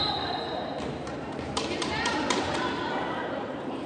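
Referee's whistle, a steady high tone that cuts off about a second in, then a quick run of sharp thuds and slaps from play on the hardwood volleyball court. Voices echo throughout in the large gym.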